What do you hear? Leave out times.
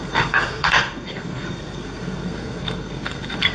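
A few light knocks and clinks from tabletop handling: a ceramic plate and a squeeze bottle being moved and set down.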